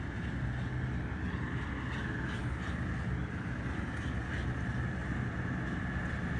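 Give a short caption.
Bizon Z056 combine harvester running while harvesting grain: a steady diesel engine drone with a steady high whine over it, growing slowly louder as the machine comes closer.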